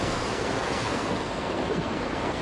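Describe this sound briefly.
Small stream flowing: a steady rush of water.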